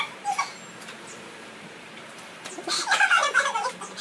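Girls giggling: a short burst of laughter at the start, a lull, then louder, high-pitched giggling from about three seconds in.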